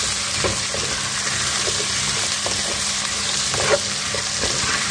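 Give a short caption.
Diced potatoes and onions frying in oil in a metal pot, sizzling steadily, with a spoon scraping and knocking against the pot as they are stirred.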